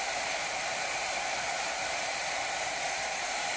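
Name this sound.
hair dryer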